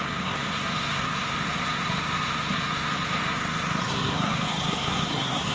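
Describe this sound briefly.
7000 W portable petrol generator's air-cooled engine running at a steady, unchanging speed.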